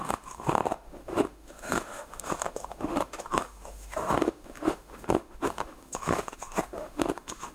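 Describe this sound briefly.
Teeth biting and chewing chunks of frozen coloured ice, many crisp crunches in quick succession.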